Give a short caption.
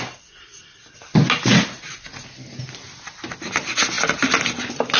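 Hand tool cutting wood on a workbench: a few separate knocks of wood on wood.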